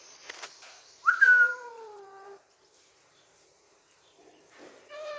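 Young Alexandrine parakeet calling twice. About a second in comes a loud drawn-out call that jumps up sharply and then slides down in pitch. Near the end comes a shorter, softer call.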